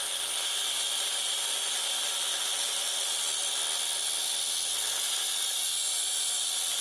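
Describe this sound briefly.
Grinder with a thin cutoff wheel cutting through a tack-welded grade 8 steel bolt, with a steady grinding of wheel on metal.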